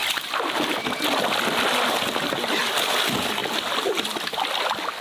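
Muddy shallow pond water splashing and sloshing as people wade through it, lifting their feet and dragging hand nets through the water.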